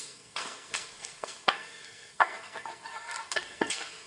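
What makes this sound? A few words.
spray can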